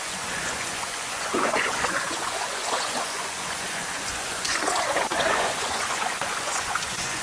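Canoe paddle strokes in the water: three swishing splashes about three seconds apart, over a soft background of moving water.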